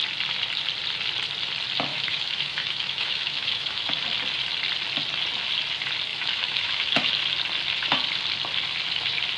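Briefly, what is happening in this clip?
Marinated prawns frying in hot oil in a pan: a steady sizzle, with a few short sharp clicks standing out here and there. They are being fried until they turn red.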